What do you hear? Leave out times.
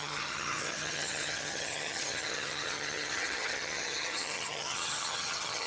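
New Holland 3630 tractor's diesel engine running steadily under load, pulling a fully loaded trolley.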